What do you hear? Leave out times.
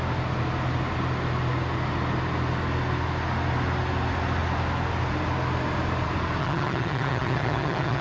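Trolleybus running as it moves slowly, heard from its roof: a steady low mechanical hum with a faint constant whine.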